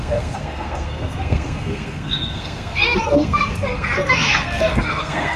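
Children's voices shouting and calling during soccer play, with a burst of high-pitched calls from about two and a half seconds in, over a steady low rumble.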